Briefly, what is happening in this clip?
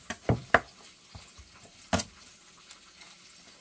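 Chef's knife chopping garlic cloves on a wooden cutting board.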